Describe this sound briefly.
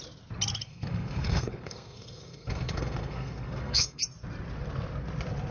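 Budgerigars chirping in short, high, scattered calls, with a steady low rumble underneath.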